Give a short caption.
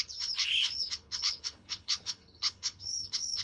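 A caged Malaysian pied fantail calling noisily: short, high chirping notes repeated in quick succession, almost without pause, with many sharp clicks in between.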